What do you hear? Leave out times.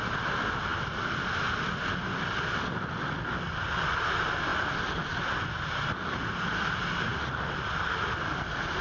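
Freefall wind rushing over a skydiver's camera microphone: a loud, steady roar that does not let up.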